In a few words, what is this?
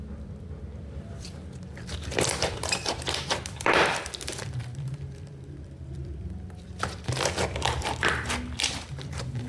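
slime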